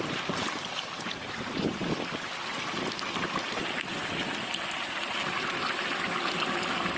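Green coriander, mint and chilli masala bubbling in a large cooking pot: a steady hiss with faint small pops.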